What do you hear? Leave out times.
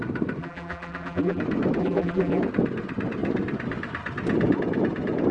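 Single-cylinder diesel engine of a Kubota RT140 two-wheel tractor running with a fast, even knock.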